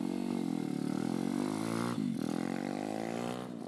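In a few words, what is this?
pit bike engine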